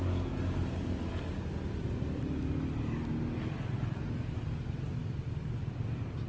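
A motor vehicle engine running close by, a steady low hum that shifts in pitch about two to three seconds in.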